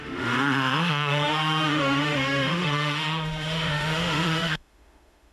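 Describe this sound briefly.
Dirt bike engine revving up and down again and again.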